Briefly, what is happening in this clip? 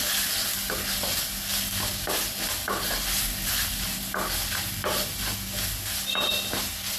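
Wooden spatula stirring and scraping a thick masala of spice powders, tomato and onion around a clay kadai, with irregular knocks against the pot. A faint sizzle of frying runs underneath.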